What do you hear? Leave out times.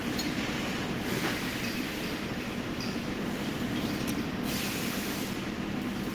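Steady machine-shop noise: a constant motor hum under a loud rushing mechanical noise, with a few light metallic clicks as a lathe chuck's jaws are tightened with a chuck key.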